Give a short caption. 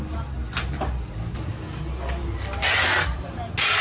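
Packing tape being pulled off its roll and wrapped around a cardboard box.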